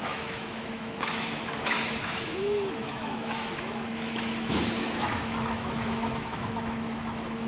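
Inline hockey play: sticks, puck and skates knocking and clacking against the court and boards, with sharp knocks about one, one and a half and four and a half seconds in. A steady hum and the noise of skating run underneath.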